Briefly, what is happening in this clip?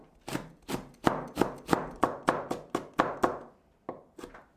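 Chef's knife chopping on a plastic cutting board. A few scattered cuts come first.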